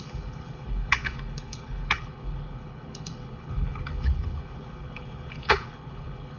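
Computer keyboard keys and mouse buttons clicking irregularly during work at a computer, with one sharper click about five and a half seconds in.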